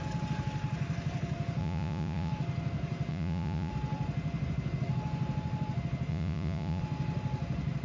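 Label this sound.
level crossing alarm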